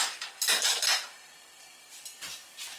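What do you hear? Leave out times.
Kitchen utensils and dishes clattering and clinking as they are handled.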